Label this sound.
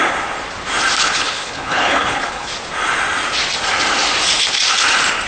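skis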